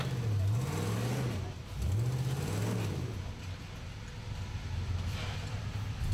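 Rock-crawler buggy engine revving up and down in several short blips of throttle as it works the tyres over a rock ledge.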